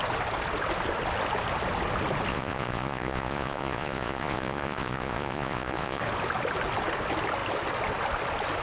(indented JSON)
{
  "title": "Taitung City, Taiwan - Streams",
  "date": "2014-09-04 15:53:00",
  "description": "Streams close to the beach, The sound of water\nZoom H2n MS + XY",
  "latitude": "22.71",
  "longitude": "121.10",
  "altitude": "5",
  "timezone": "Asia/Taipei"
}